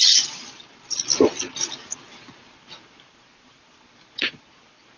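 Brief rustling from handling, a soft thump about one and a half seconds in, then a single sharp click about four seconds in, with quiet between.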